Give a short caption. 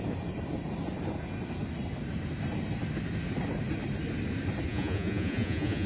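Long mixed freight train rolling past, its cars' steel wheels running on the rails in a steady, loud noise.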